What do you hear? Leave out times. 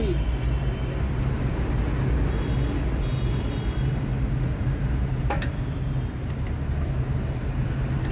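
Steady low rumble of a running vehicle engine.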